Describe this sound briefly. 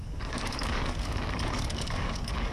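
Mountain bike ridden fast downhill on a packed-dirt trail, heard from a camera on the rider: a steady rush of wind on the microphone over the rumble and rattle of the tyres and bike on the bumpy dirt.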